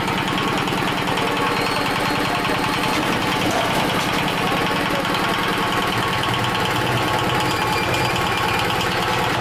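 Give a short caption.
Small engine powering a mini concrete lift, running steadily at an even beat.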